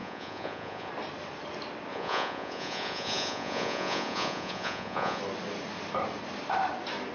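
Chopsticks and ceramic bowls clinking in a small eatery: a scattering of short clinks and knocks, the loudest about two, four and a half and six and a half seconds in, over steady restaurant background noise.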